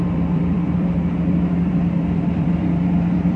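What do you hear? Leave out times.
Steady, unbroken low drone of a RO-RO ferry's onboard engines and machinery, heard from aboard the ship, with a constant deep hum.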